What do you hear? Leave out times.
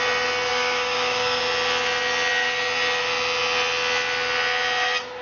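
Benchtop jointer running with a steady hum and hiss as a white oak board is pushed across its cutterhead.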